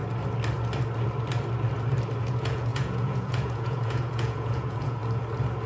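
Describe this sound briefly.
Electric meat grinder's motor running with a steady low hum while it grinds frozen ice cream bars, with scattered light clicks as the bars feed through.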